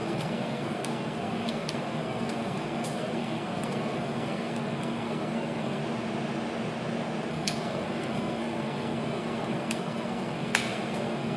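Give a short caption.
Wire-feed welder laying short welds on steel box tubing.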